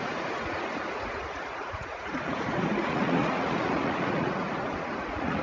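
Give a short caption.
Shallow water washing across a flat sandy beach in a steady hiss that eases slightly and swells back, with wind rumbling on the microphone.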